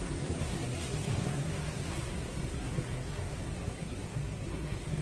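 Steady street traffic noise: a low, even rumble of road traffic on the adjoining road.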